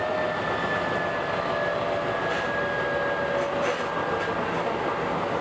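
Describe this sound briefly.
Keihan 5000 series electric train running, heard from inside the car: a steady rumble of wheels on rail.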